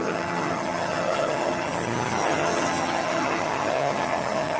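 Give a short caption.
Braun MultiQuick 9 1200 W hand blender motor running steadily with a whine, its pitch dipping and recovering a few times as it churns a thick, dense mix with almonds.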